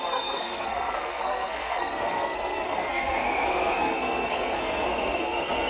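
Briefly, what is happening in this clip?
Business jet's rear-mounted jet engines spooling up for a takeoff roll.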